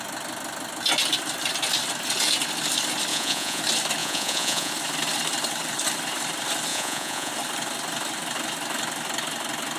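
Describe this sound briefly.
Tractor engine running steadily while driving a PTO-powered post-hole auger boring into stony soil.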